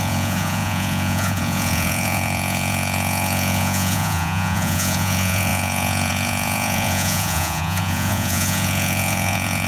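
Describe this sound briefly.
Petrol brush cutter running at high speed.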